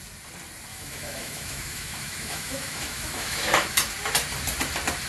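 Chicken pieces sizzling in oil in a wok over sautéed garlic, onion and ginger: a steady hiss that slowly grows louder, with a few sharp crackles in the last two seconds.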